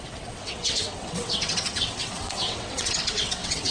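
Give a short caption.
Turkey poults peeping: short, high-pitched chirps coming irregularly throughout.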